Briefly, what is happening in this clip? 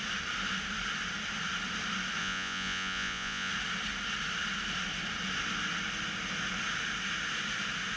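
Dirt bike engine running steadily under way on a sandy track, heard from a camera mounted on the bike.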